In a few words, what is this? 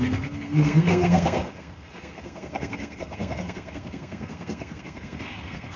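voice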